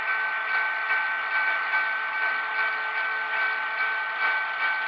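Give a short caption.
The sound decoder of an HO-scale Walthers P2K SW9/1200 switcher plays a simulated EMD 567 diesel engine at a steady low throttle through the model's small speaker, with an even, rhythmic pulse, as the locomotive runs at DCC speed step 10.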